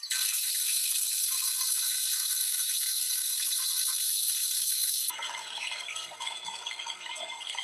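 Milling machine cutter machining a round steel bar: a loud, steady, high-pitched cutting whine and hiss. About four and a half seconds in it cuts off abruptly and gives way to a quieter, lower machine hum.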